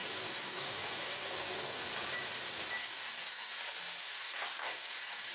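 Thin ribeye steak frying in oil in a pan on a gas stove, a steady sizzle of spattering grease. A short clatter about four and a half seconds in.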